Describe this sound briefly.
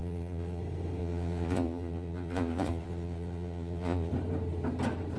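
Hydraulic excavator's diesel engine running steadily.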